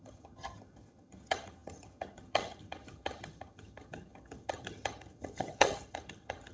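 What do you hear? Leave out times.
Hand screwdriver driving screws back into a fridge freezer's plastic ice-dispenser housing.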